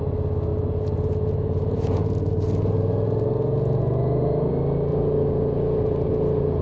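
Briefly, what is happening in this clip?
Yamaha XSR700's parallel-twin engine running at low speed in slow traffic.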